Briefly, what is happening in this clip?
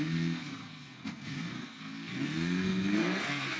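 Suzuki SJ413's 1.3-litre four-cylinder petrol engine revving in about six bursts, each rising and falling in pitch, with lower running between them, as the 4x4 works up and over rocks on a steep climb.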